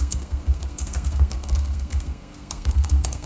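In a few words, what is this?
computer keyboard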